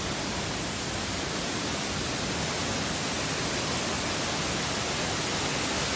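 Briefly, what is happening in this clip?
Waterfall and rocky stream cascade rushing: a steady, even wash of water noise.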